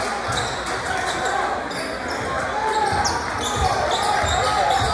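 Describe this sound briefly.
Basketball bouncing on a hardwood gym floor during live play, with spectators' and players' voices and shouts echoing through a gymnasium.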